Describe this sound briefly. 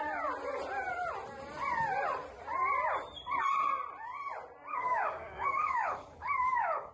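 Newborn Labrador puppies crying and whimpering: many short, high squeals that rise and fall, overlapping one another.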